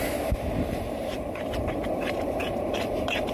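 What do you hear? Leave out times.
Camping gas stove burner running steadily under a metal pan.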